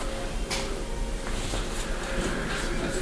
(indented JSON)
{
  "title": "cologne, deutz, bruegelmannstr, autovermietung",
  "date": "2008-12-30 14:18:00",
  "description": "im büro einer autovermietung, morgens\nsoundmap nrw: social ambiences/ listen to the people - in & outdoor nearfield recordings",
  "latitude": "50.94",
  "longitude": "6.99",
  "altitude": "48",
  "timezone": "Europe/Berlin"
}